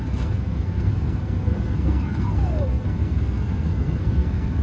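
Steady low rumble of air and machinery inside a parked Boeing 737-700's cabin at the gate, with a faint steady hum over it.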